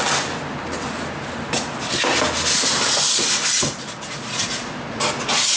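Foam packing insert and plastic-wrapped parts rubbing and scraping against a cardboard box as it is unpacked, with a few light knocks. It comes in short scraping spells, one about two seconds in and another near the end.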